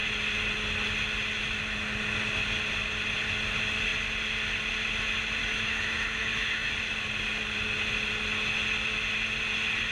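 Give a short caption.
Sport motorcycle cruising at a steady speed: an even engine note that creeps slowly upward under a constant rush of wind and road noise.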